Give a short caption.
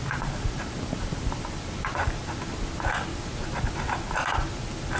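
Scattered small clicks and ticks at irregular intervals.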